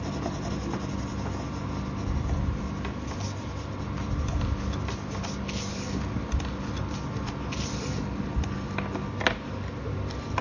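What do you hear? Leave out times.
Pencil rubbing and scratching on paper as a drawing is coloured in, with a few light taps, over a steady low hum.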